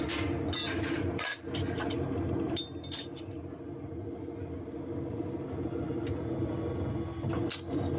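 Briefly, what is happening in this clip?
Hydraulic guillotine shear's pump motor running with a steady hum, over a series of sharp metal clanks as iron sheet strips are cut and handled.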